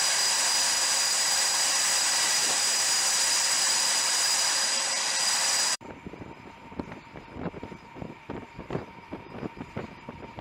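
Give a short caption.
Jet engines running at close range: a loud steady rush with a high, piercing turbine whine.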